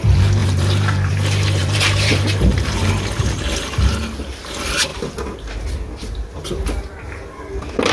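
A man blowing by mouth into a Volkswagen engine's coolant expansion tank. There is a steady low buzzing note for a couple of seconds near the start, then quieter irregular sounds, and a sharp clatter near the end.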